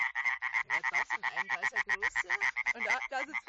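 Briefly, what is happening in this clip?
European tree frogs calling: a rapid run of short, sharp, evenly spaced croaks.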